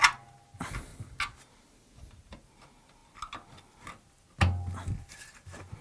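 Scattered light metal clicks and knocks as a washer's spider arm is pried and worked loose from the back of the drum, with a louder knock and scrape about four and a half seconds in.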